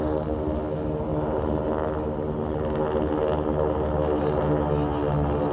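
Six SNJ/T-6 Texan trainers flying over in formation, their Pratt & Whitney R-1340 nine-cylinder radial engines and propellers droning together in a steady, layered drone that slowly grows louder.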